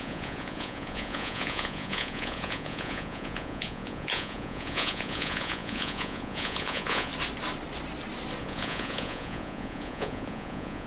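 Brown kraft packing paper crinkling and rustling as it is pulled out of a cardboard shipping box and unwrapped from a potted plant, with one sharp crackle about four seconds in. The rustling thins out near the end.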